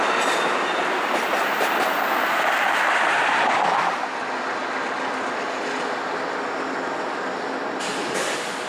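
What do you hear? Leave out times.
Amtrak passenger train of bilevel Superliner cars rolling past, its wheels squealing on the rails.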